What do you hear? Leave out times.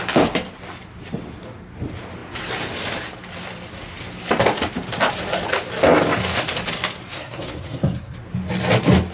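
Clear plastic shrink wrap being peeled off a glass aquarium and bunched up by hand: continuous crinkling and crackling, with irregular louder crackles throughout.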